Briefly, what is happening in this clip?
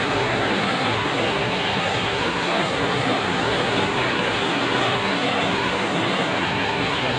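Canal water rushing through the gates of a regulator and churning white below them: a loud, steady rush of water.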